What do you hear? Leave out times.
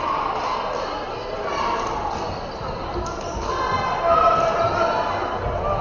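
Live high school basketball game sound in a gym: a ball bouncing on the hardwood court and a crowd chattering.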